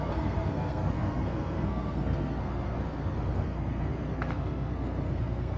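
Dump truck's diesel engine running with a steady, deep rumble as the truck pulls slowly away.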